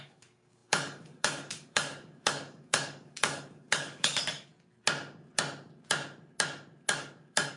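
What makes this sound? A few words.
hammer on anvil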